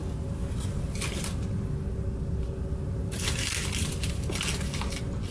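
Crinkling and rustling handling noises in short crackly bursts, one about a second in and a busier run in the second half, over the steady low hum of a ship's cabin.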